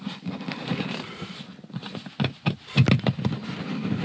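Plastic lens cover of a ceiling puck light being twisted onto its fixture: a few short clicks and scrapes of plastic on plastic, mostly in the second half.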